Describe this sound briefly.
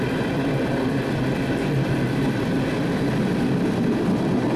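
Empty CSX coal train's hopper cars rolling past, a steady rumble of steel wheels on the rails with a constant drone, over the hiss of heavy rain.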